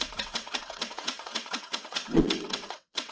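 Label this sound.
typewriter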